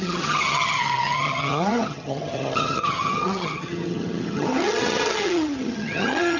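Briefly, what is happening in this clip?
Sport motorcycle engine revved hard during stunt riding, its pitch climbing and dropping again and again as the throttle is opened and closed.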